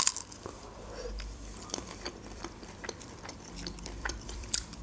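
A person bites into a lavash roll filled with rice, avocado, cream cheese and crab stick and chews it. A sharp crunch of the bite comes at the start, then small crackles and wet mouth sounds as they chew, and a second loud crunch near the end.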